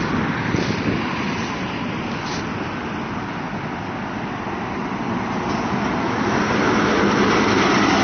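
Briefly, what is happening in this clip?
Road traffic passing close by: cars and buses going past one after another, each pass rising and fading away.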